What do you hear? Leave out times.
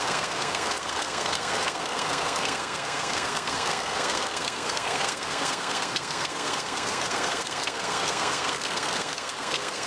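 Heavy rain falling steadily on a lawn and tree leaves: an even hiss of countless drops that neither builds nor fades.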